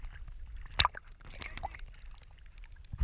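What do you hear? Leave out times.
Sea water sloshing and splashing against a camera at the surface as it moves, with many sharp, irregular splats over a low rumble.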